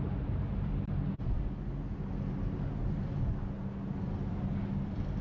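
Steady low hum with a rushing noise over it, the drone of fans and ventilation in a large indoor space, dipping out sharply twice just over a second in.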